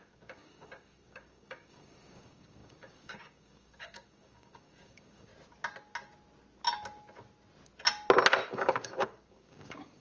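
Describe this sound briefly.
Ratchet wrench clicking in quick runs as bolts are driven in to fasten a lathe extension bed, with light metallic clinks of tools and parts.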